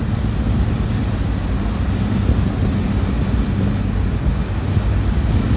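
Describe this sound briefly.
Wind buffeting the microphone over the rush of a pilot boat's wake against a tanker's hull, with a low steady engine drone underneath.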